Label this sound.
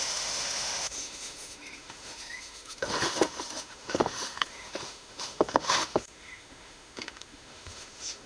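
food preparation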